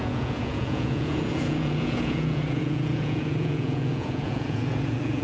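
A motor vehicle's engine running close by, steady and loud, its pitch shifting a little, over general street noise.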